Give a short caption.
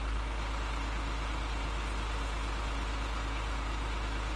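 Diesel engine of a concrete mixer truck running steadily at idle, a continuous low drone.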